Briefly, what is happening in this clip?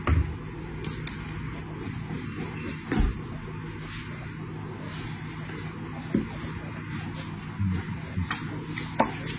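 Steady low hum with about six soft, scattered thumps and knocks.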